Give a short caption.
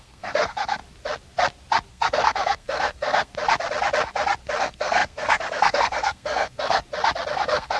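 Breakdown in a techno/hardcore DJ mix.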